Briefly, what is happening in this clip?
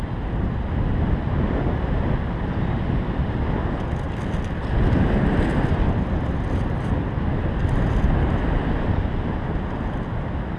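Wind rushing over the camera microphone of a paraglider in flight: a loud, steady low rush that swells and eases.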